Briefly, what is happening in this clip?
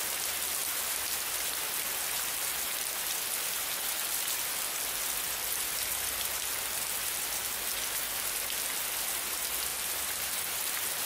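Steady hiss with faint scattered crackles, unchanging throughout.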